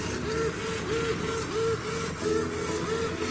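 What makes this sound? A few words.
massager motor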